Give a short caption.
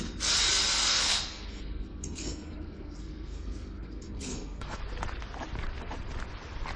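Building-site work: scattered knocks and clatter from workmen.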